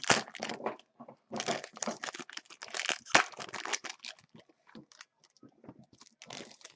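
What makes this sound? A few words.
foil wrapper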